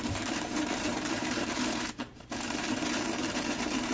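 Sesame seeds shaken out of a plastic shaker bottle onto a pan of noodles: a fast, continuous rattle, with a brief pause a little over two seconds in.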